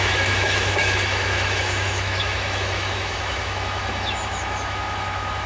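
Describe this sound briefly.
Passenger train running past and drawing away.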